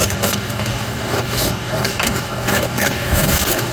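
Scattered clicks and knocks of plastic wire connectors and cables being handled on a circuit board, heaviest in the second half, over a steady low hum.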